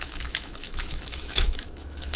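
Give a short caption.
Foil wrapper of a Pokémon trading-card booster pack being torn open and crinkled by hand: a dense run of crackling with a few louder snaps.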